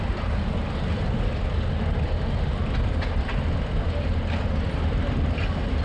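Riding noise from a moving bicycle: a steady low rumble of wind on the microphone and tyres rolling, with a few sharp clicks or rattles in the second half.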